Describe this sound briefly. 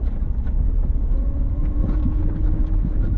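Suzuki Grand Vitara 2.0's four-cylinder petrol engine pulling the SUV over a rough dirt track, heard from inside the cabin with heavy low rumble from the body and suspension. The engine's pitch rises and falls with the throttle.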